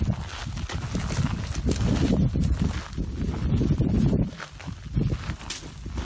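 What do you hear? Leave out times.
Wind buffeting the microphone in irregular low rumbles, with footsteps crunching and brushing through dry sagebrush and twigs as the camera is carried low.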